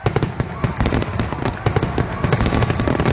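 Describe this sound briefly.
Fireworks going off.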